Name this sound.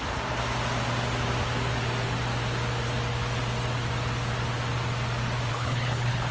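car engine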